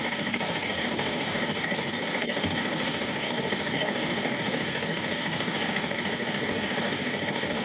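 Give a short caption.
Zanussi Electrolux 1200 6 kg front-loading washing machine spinning its drum.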